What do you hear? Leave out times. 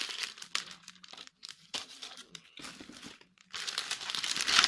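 Clear plastic packaging of a pack of coloured craft sheets crinkling and rustling as it is handled and opened.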